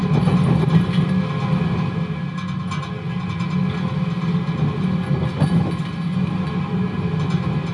wind on a metal telephone pole, Istanbul
heavy wind blowing across a metal telephone pole on Burgazada
Kalpazankaya Sk, Burgazada, Turkey, 22 February 2010, 15:00